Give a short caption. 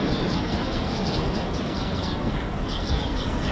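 Outdoor ambience: small birds chirping over a quiet background.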